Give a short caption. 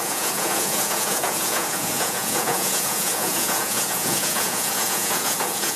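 Compressed air blasting from a duct-cleaning whip hose inside sheet-metal ductwork: a loud, steady hiss with a dense, rapid rattle of the hose and loosened debris against the duct walls.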